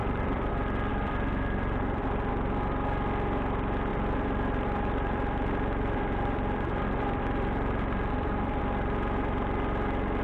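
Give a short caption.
Engine of a 1974 John Deere 140 H3 garden tractor running at a steady, unchanging speed.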